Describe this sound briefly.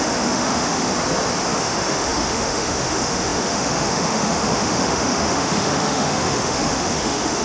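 Steady hiss of falling rain over a low distant rumble.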